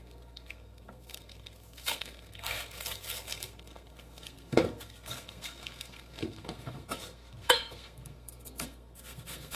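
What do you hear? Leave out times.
A knife chopping vegetables. First come scattered handling clicks and rustling.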